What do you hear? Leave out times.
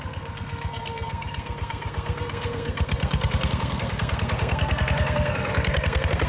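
Single-cylinder diesel engine of a two-wheel walking tractor running under load as it pulls a plough through the soil.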